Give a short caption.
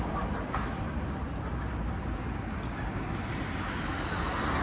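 City street traffic: vehicles passing in a steady urban din.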